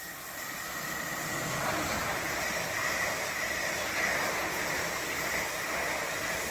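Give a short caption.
Two coupled Class 444 Desiro electric multiple units running past a platform.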